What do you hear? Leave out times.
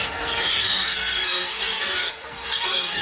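Handheld electric saw running and cutting lengthwise through PVC sewer pipe: a steady motor whine with cutting noise.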